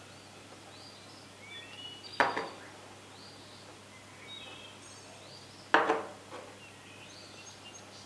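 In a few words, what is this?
ceramic bowls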